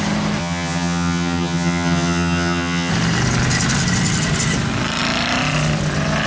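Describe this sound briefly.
Engines of a six-wheeled army truck and a line of 4x4 off-road vehicles driving past on a dirt track, running loudly with the pitch rising and falling as they speed up and slow down.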